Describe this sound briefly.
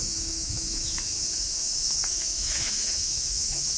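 Steady, high-pitched chorus of cicadas, with a few faint clicks beneath it.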